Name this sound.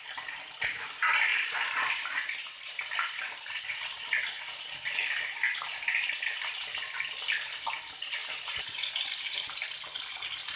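frying fish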